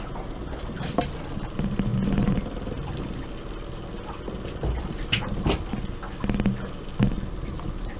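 Fishing boat trolling at low speed: a steady low hum of motor and water against the hull, with a few brief swells and scattered sharp clicks and knocks as the angler handles a rod and gear.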